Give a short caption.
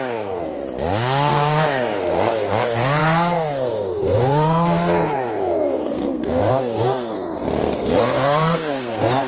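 Two-stroke Stihl chainsaw cutting through a sengon log at steady high revs.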